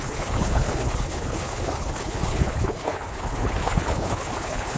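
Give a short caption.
Wind buffeting the microphone: a steady rumbling hiss with no distinct events.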